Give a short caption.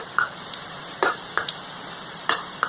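Fingers tapping on a paper notebook.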